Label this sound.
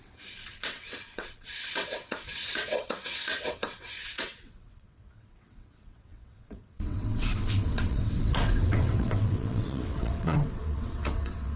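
shock absorber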